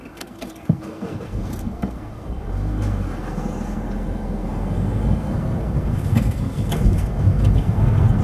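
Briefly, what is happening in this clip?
Car pulling away and driving along a road.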